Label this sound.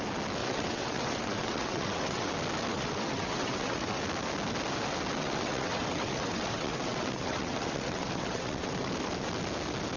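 vehicle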